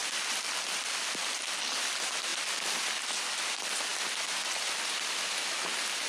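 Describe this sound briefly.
Steady rain falling through the forest onto leaves, with scattered drops ticking.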